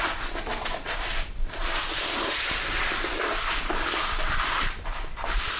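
Paper shop towel rubbing over a cast iron bandsaw table in repeated wiping strokes, taking off excess Boeshield T-9 protective spray.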